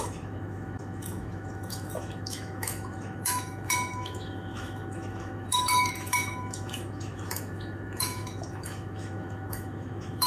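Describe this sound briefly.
Metal spoon clinking and scraping against a glass bowl of soup, with sips from the spoon. The clinks come irregularly, some with a short glassy ring.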